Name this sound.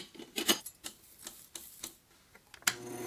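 film projector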